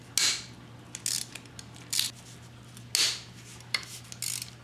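Ratchet wrench clicking in about six short bursts as it backs out bolts on a Subaru EJ25 engine block, over a steady low hum.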